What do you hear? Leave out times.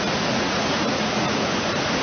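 Steady rush of a river pouring over a low stepped weir.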